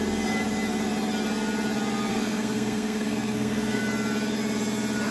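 Anest Iwata 5 HP two-stage, oil-lubricated reciprocating air compressor running steadily, its electric motor and piston pump giving a constant loud mechanical hum.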